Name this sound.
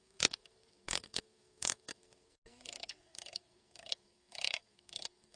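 metal letters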